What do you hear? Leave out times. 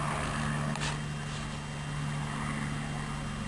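Steady low mechanical hum over a background hiss, unbroken throughout.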